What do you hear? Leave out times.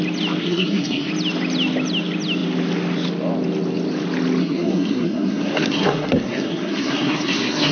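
Steady hum of a bass boat's bow-mounted electric trolling motor.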